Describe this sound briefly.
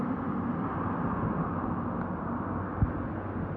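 Floodwater running over a street while vehicles drive through it, their tyres sloshing and spraying through the water over a low engine hum.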